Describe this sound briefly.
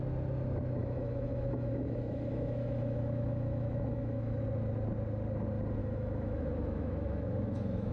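Honda CB500X's parallel-twin engine running at a steady cruising speed, heard from the rider's seat together with a steady haze of road and wind noise.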